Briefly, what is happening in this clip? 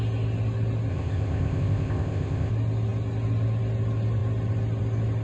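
Heavy machinery engine running at a steady speed: a constant low hum with a noisy mechanical wash over it.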